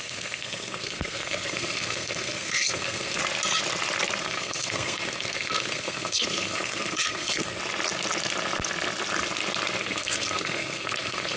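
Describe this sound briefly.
Meat frying in a pot on a wood-burning stove: a steady sizzle thick with crackles and pops.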